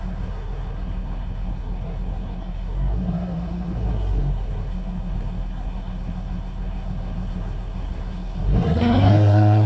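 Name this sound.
car engine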